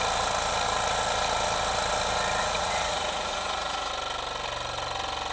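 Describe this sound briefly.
SteamCo STC01 model steam engine with an oscillating cylinder, running under steam with a fast, steady mechanical chatter.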